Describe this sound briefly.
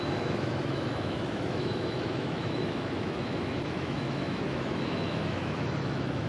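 Steady on-road noise from riding a motorbike in dense scooter traffic: the bike's own engine hum and road noise mixed with the many motorbikes around it.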